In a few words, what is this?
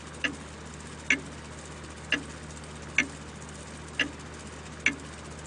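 clock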